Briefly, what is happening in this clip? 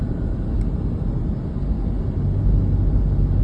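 Steady low rumble of a car driving, heard from inside its cabin: engine and tyre road noise.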